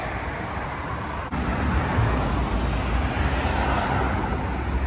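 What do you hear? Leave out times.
City street traffic: cars driving past with a steady rumble of tyres and engines.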